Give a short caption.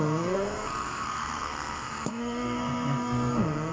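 Small electric suction pump of a rechargeable blackhead-removal device running at grade 1, its lowest suction setting, with a steady whine.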